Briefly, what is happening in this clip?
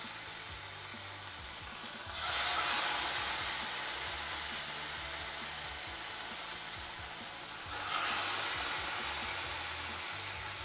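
Masala-marinated cod pieces sizzling in hot coconut oil in a frying pan.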